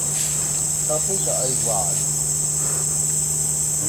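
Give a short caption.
Steady, high-pitched insect chorus droning without a break.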